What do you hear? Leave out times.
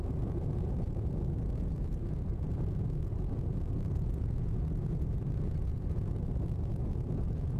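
Steady low rumble of a car driving at road speed, heard from inside the cabin.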